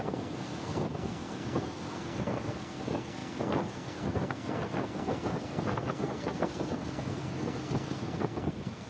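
Wind buffeting the microphone at the side window of a moving bus, in uneven gusts, with a steady low hum of the bus's engine and tyres beneath.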